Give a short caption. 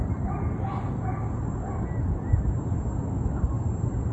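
Steady night-time city background noise with a few distant animal calls.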